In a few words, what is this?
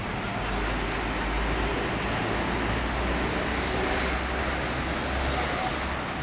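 outdoor ambience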